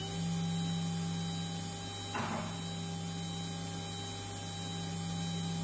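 1.5 kW water-cooled CNC spindle motor running at its full speed of about 24,000 rpm, a steady whine whose pitch settles just after the start. A brief burst of noise comes about two and a half seconds in.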